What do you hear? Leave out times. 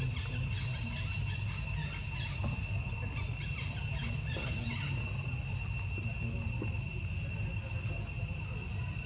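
Insects, crickets, trilling as one continuous high tone, over a low rumble.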